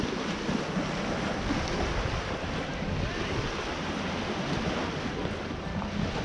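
Small lake waves lapping and splashing against a flat rock shoreline, with wind buffeting the microphone.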